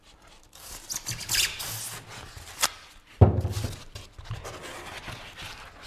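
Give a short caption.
A knife sawing and cutting through closed-cell foam in irregular scraping strokes.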